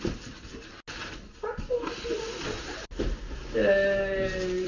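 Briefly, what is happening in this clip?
Cardboard box and plastic wrapping handled, with scattered light knocks and rustling as a boxed oven is lifted out.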